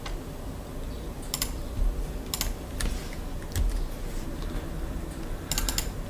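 Scattered clicks of a computer keyboard and mouse, about eight in all, some in quick pairs, over a faint low hum.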